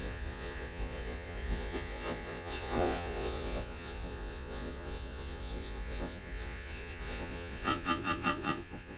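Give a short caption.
A metal ladle stirring thick, chunky apple jam in an aluminium pot.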